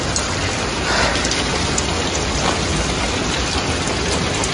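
Steady rain falling, with scattered sharp drop hits.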